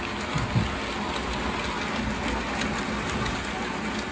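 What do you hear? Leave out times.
HO-scale model trains running on the layout's track, a Life-Like ATSF Dockside 0-4-0 steam engine with boxcars and a CSX diesel freight: a steady rolling noise of small wheels on the rails, with a few faint clicks.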